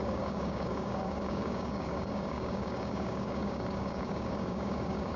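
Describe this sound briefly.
Caterpillar C13 diesel engine of a NABI 40-foot transit bus running steadily, heard from the back of the bus.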